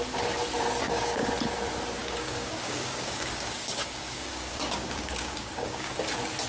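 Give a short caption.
Sliced peppers and onions sizzling in a metal wok as a spatula stirs them, with frequent sharp clicks and scrapes of the spatula against the pan.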